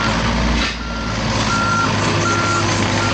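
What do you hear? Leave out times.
2014 John Deere 27D mini excavator running, its Yanmar 3TNV88 diesel humming steadily under many sharp knocks and clanks from the working machine.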